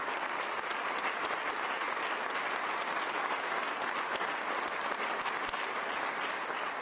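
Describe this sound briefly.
Audience applauding.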